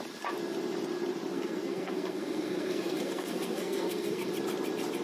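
A ratchet wrench clicking as the gear-lube drain and vent plugs are tightened on an outboard's lower unit, with the clicks running quickly through the middle and later part. A steady low hum runs underneath.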